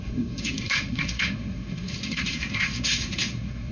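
A cat batting a small toy on a hardwood floor, giving a scatter of light clicks and taps. There is one sharp click about a second in, two more soon after, and a quicker cluster in the second half, over a low steady room hum.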